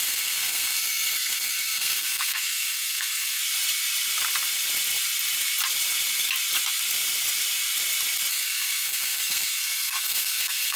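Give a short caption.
A cloth rag rubbing oil onto a wooden saw till, with soft wiping, over a steady high hiss, and scattered sharp clicks and knocks as the wood is handled on the bench.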